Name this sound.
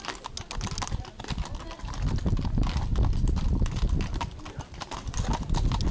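horse hooves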